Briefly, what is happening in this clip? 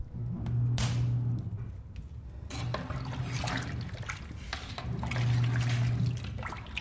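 Kitchen sink water running and dripping.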